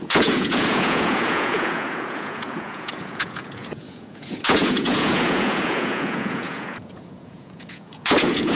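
M249 light machine gun firing three times, about four seconds apart, each report followed by a long rolling echo that fades away over several seconds; fainter sharp cracks sound in between.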